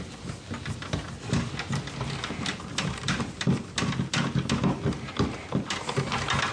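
Hand screwdriver working screws to mount a new ballast in an aquarium light fixture: scattered, irregular light clicks, taps and small knocks of tool and parts against the fixture.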